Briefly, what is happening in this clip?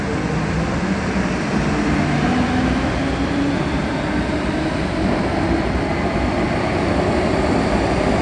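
MTR Kwun Tong Line metro train pulling out of the station into the tunnel: wheels and motors running steadily, with a whine rising in pitch as it gathers speed.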